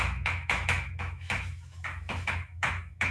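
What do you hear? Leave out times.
Chalk writing on a blackboard.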